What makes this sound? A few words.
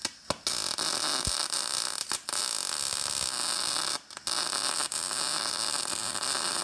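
arc welder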